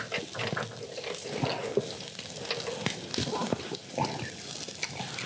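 Skewered hearts sizzling over charcoal on a grill grate: a steady hiss with scattered crackles and pops.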